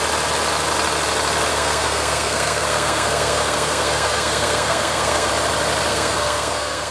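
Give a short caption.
Old Farmall tractor's engine running steadily at low revs while the tractor pulls slowly forward. There is a deep, even hum.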